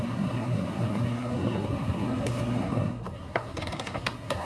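Countertop hot-water dispenser running with a steady mechanical hum as it pours hot water into an instant ramen cup, cutting off about three seconds in. A few light clicks and taps follow as the cup's paper lid is pressed shut.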